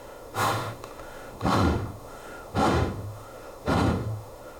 Sound effects > Objects / House appliances
Air being blown into a plastic soda bottle.